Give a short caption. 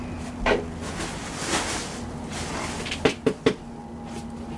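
A few sharp knocks with a brief rustle between them.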